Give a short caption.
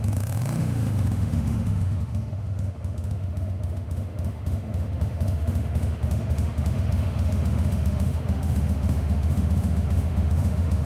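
Harley-Davidson Sportster 1200's air-cooled V-twin engine idling steadily.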